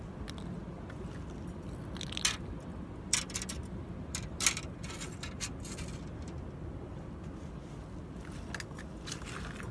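Scattered short scuffs, crunches and clicks of footsteps and gear as a person clambers over rough shore rock in sneakers, over a low steady rumble.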